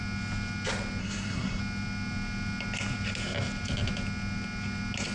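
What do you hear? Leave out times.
Screwdriver scraping and clicking against the metal rim of a paint can, irregular short clicks and scrapes as dried paint is cleared from the rim so the lid will seal, over a steady electrical hum.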